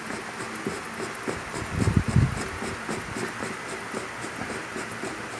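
Fine sandpaper rubbing on the copper commutator of an electric drill's armature as the armature is turned by hand: faint, irregular scratching that grows louder for a moment about one and a half seconds in. The commutator is being polished smooth and clean so the carbon brushes make good contact.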